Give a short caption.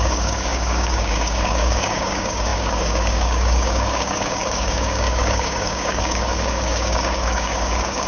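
Pot of chicken caldereta simmering, a steady quiet bubbling hiss, with a low hum underneath that drops in and out.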